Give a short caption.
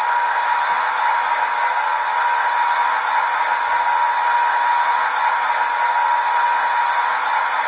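A steady mechanical whir with a constant high whine, even in level, with no speech over it.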